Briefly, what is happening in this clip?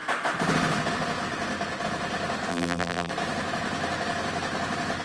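Ducati Monster 1100's air-cooled L-twin being started cold. The starter cranks in a short burst and stops.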